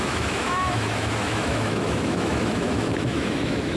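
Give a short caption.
Steady rush and splash of water in a water-park lazy river, with a water curtain pouring down from a footbridge.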